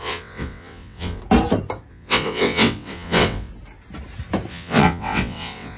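Kitchen clatter: a stainless steel stovetop kettle knocked and clanked on a metal electric hob while a plastic fruit tub is handled, a string of sharp knocks and clanks.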